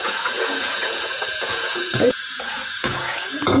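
A spatula stirring and scraping instant pudding mix into hot milk in a nonstick pan, heard as quiet scrapes and light clicks, with a sharper click about three seconds in.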